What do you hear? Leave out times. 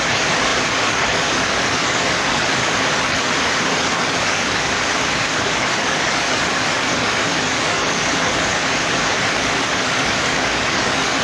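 Water pouring over the top of a dry dock gate in a steady, unbroken rush as the dock is flooded around a narrowboat.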